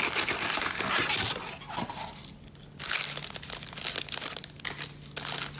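Foil-wrapped trading-card packs crinkling and a cardboard box rustling as the packs are pulled out by hand. Dense crinkling for the first second and a half, a sharp snap about three seconds in, then lighter crinkling.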